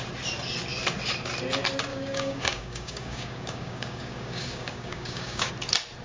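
Scissors snipping through stiff plastic packaging while it is handled, giving a run of irregular sharp clicks and crackles.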